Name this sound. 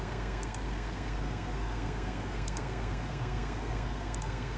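computer mouse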